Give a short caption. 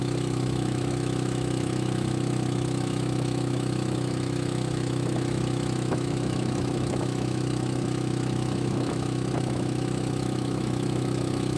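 Motorized outrigger boat (bangka) engine running at a steady, unchanging speed while under way: a loud, constant engine drone.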